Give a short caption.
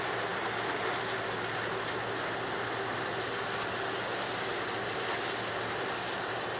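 Sugarcane harvester running steadily while cutting cane: a loud, continuous engine and machinery drone.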